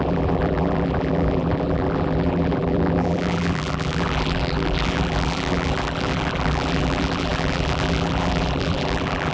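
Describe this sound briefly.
Heavy wind rumble buffeting the microphone of a motorcycle ridden at high speed, with the engine running underneath.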